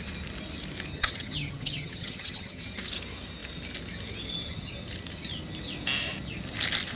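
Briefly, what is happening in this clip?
Thin plastic bag worn as a glove rustling and crinkling in irregular bursts as the hand rolls balls of rum-ball dough in chocolate sprinkles, over a low steady hum.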